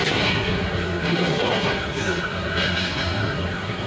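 OTIS traction elevator car travelling up, a steady low hum with a thin high whine through the middle. A short loud rustle of noise comes just after the start, with a couple of fainter ones later.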